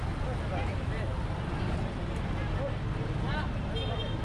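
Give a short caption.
Truck engines running steadily close by amid street traffic, with scattered voices in the background.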